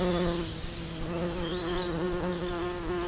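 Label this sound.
insect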